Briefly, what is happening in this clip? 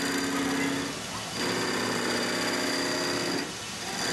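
Metal lathe cutting a spinning steel tube.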